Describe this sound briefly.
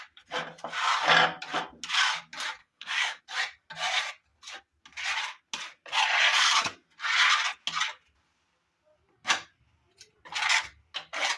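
Hand filing along the edge of a red laminated board.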